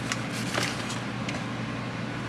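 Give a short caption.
Hands working potting soil into a plant pot around a cutting's roots.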